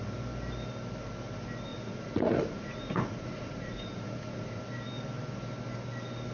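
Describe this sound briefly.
Hand tools being picked up and set down on a workbench.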